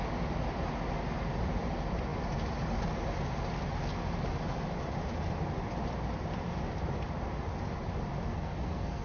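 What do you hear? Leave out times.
Porsche 968's 3.0-litre inline-four engine running at low revs, heard from inside the cabin with road and wind noise, as the car slows from about 40 mph to a crawl.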